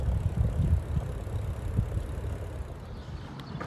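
Bicycle riding on an asphalt road: low wind rumble over the microphone and rolling noise from the moving bike, easing off slightly near the end.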